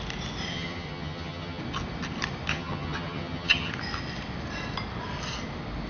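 Fried chicken being bitten and chewed close to the microphone: a few short crunches over steady room noise, the loudest a little under four seconds in.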